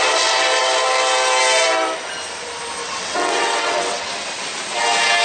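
Nathan K5LA five-chime air horn on a Norfolk Southern SD70ACu locomotive, sounded as a long blast, a short one, then another long one as the locomotive passes close by. Rolling noise from the passing train fills the gaps between blasts.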